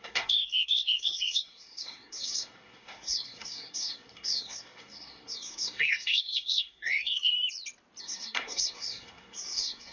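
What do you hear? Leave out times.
Caged songbird singing: a fast, unbroken run of high chirps.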